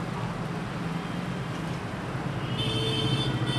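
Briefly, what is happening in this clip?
Hot oil sizzling steadily as puris deep-fry in an iron kadai, with street traffic running underneath. A few short high-pitched sounds stand out now and then.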